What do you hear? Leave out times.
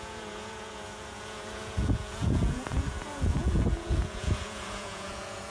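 Quadcopter drone's propellers whining in flight: a steady buzz made of several pitches that waver as it manoeuvres.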